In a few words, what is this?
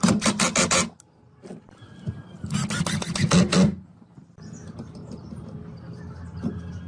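handsaw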